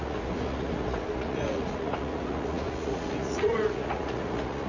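Busy city street noise: a steady traffic rumble with a constant hum, and bits of passers-by talking.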